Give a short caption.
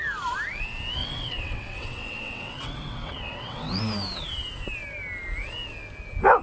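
Twin electric motors of a depron RC model airplane whining, the pitch rising and falling as the throttle changes and the plane flies around.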